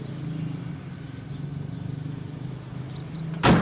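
A steady low hum, with one sharp, loud knock near the end.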